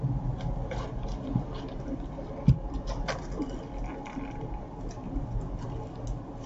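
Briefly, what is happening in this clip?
Deco mesh being handled and pressed, giving scattered light crinkling clicks.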